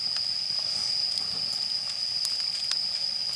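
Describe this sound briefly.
Wood bonfire crackling.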